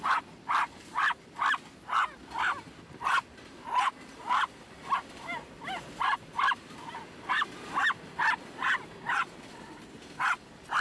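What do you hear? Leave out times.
Small dog barking at a passing freight train.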